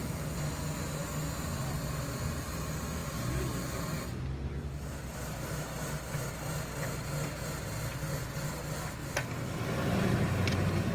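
A vehicle engine idling steadily close by, growing louder near the end, with a sharp metallic click about nine and a half seconds in.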